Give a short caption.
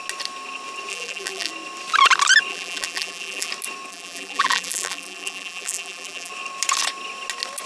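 Desoldering by hand: a run of sharp separate clicks and several short scratchy bursts from a spring-loaded desoldering pump and the circuit board being handled against the bench mat. A faint steady high tone sits underneath.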